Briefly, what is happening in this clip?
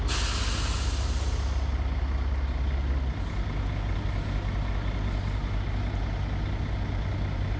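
Western Star 4800 dump truck's diesel engine running low and steady.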